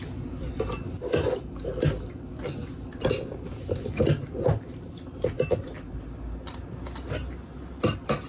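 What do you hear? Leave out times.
Metal spoon and metal chopsticks clinking and scraping against a bowl at irregular intervals while eating, with some chewing in between.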